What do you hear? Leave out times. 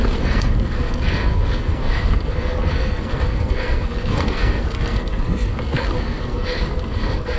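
Mountain bike ridden fast along a dirt trail: wind buffeting the microphone with a steady low rumble, and the bike rattling and clicking over the ground many times over.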